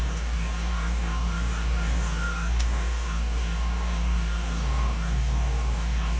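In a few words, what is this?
tractor engine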